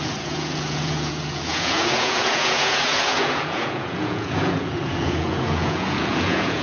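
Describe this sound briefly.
Monster truck engines revving up and down in an indoor arena as two trucks race over the jumps, with loud full-throttle rushes several times.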